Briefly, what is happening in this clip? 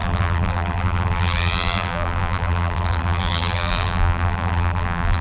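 Steady wind rumble on a moving camera's microphone over the rolling noise of a bicycle on a paved path.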